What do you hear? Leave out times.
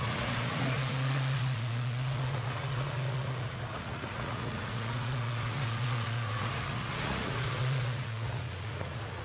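New-generation Mahindra Thar's engine running at high revs while it spins donuts in wet mud, its tyres churning.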